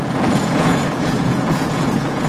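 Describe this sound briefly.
Steel wheels of a rail car rolling along old jointed track.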